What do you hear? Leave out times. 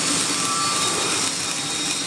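Flux-cored arc welding on carbon-steel plate in the vertical (3G) position.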